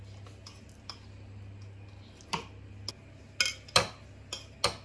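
Metal fork scraping mashed banana off a ceramic plate into a bowl of batter, clinking sharply against the china about six times in the second half, over a steady low hum.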